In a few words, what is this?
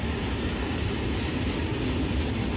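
freight train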